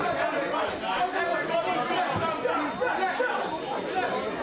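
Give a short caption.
Many voices talking over one another at once, a continuous babble of crowd chatter with no single voice standing out.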